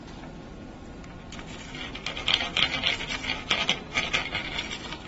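Pencil drawing a line along a protractor's edge on a wooden seat blank: a faint, uneven scratching that starts about one and a half seconds in.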